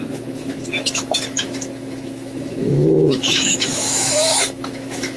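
A fierce feral cat gives a short low growl about two and a half seconds in, then hisses for about a second with its mouth wide open, a defensive warning at the feather toy being waved at it. Small clicks and rustles come before and after.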